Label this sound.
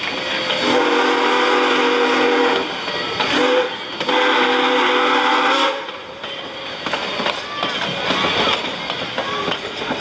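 steam train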